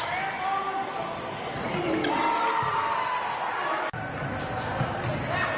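Basketball being dribbled on a hardwood gym floor during play, with players' and spectators' voices echoing through the large gym. The sound drops out for an instant about three and a half seconds in.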